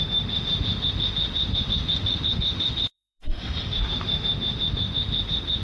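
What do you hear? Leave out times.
Steady high-pitched insect trill over a low rumble.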